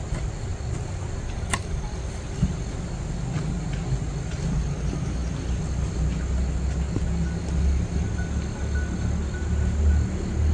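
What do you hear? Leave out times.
Insects, such as crickets, keeping up a steady high-pitched trill over a quiet background, with a few faint sharp knocks scattered through it.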